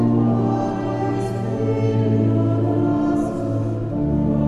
Tours, France - Mass in the cathedral
The afternoon mass in the Saint-Gatien cathedral. It's only the beginning of the mass as it's quite soporific.